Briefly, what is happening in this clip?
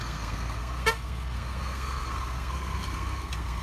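Heavy diesel engines of trucks and an excavator running steadily.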